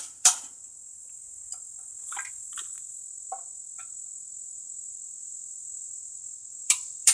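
Hammer blows on a wrench fitted to a stuck bolt on a small single-cylinder mower engine, to break it loose: three sharp metal strikes just after the start and three more near the end, with a few light clicks of the tools between. Crickets chirr steadily throughout.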